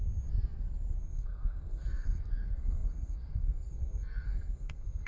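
Crows cawing several times, in short calls, over a steady low rumble of wind on the microphone. A sharp, steady high tone starts near the end.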